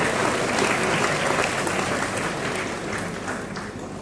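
An audience applauding, a dense steady patter of many hands clapping that dies away near the end.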